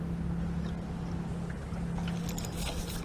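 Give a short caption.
Bow-mounted electric trolling motor humming steadily underwater, its pitch shifting a little now and then. Light clicks and rustles of reel and line handling come over it as a small crappie is reeled in on an ultralight spinning rod.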